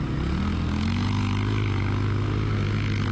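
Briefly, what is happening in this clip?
ATV engine running under way on a rough dirt track, its pitch rising and falling with the throttle.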